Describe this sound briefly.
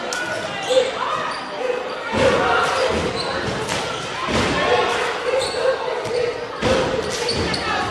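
Echoing sounds of a basketball game in a gym: a basketball thuds on the hardwood floor several times over steady crowd chatter and shouts.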